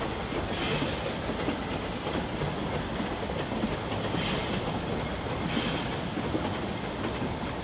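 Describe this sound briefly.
Narrow-gauge heritage steam train's carriages rolling across a trestle bridge: a steady rumble of wheels on rail.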